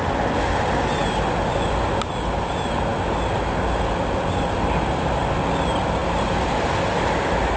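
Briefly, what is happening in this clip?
Steady rushing background noise.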